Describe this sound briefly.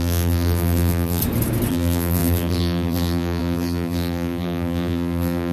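Arc welding on a cracked steel motorcycle frame.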